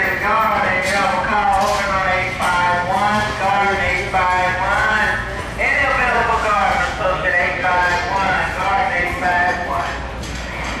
The Home Depot Emeryville 2.
The Home Depot Emeryville
Emeryville, CA, USA, November 2010